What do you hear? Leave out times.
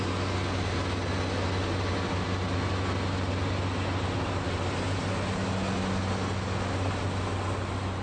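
Steady low hum of idling diesel construction equipment.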